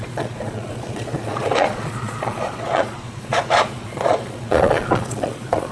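Flat-tip screwdriver prying at the plastic snap clips along the edge of a keyboard's case: scattered light clicks and scrapes of plastic, the sharpest about one and a half seconds in.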